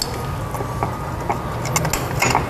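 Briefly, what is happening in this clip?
Light metallic clicks and clinks of rear drum-brake shoes, springs and hardware being fitted onto the backing plate by hand: a dozen or so scattered sharp clicks.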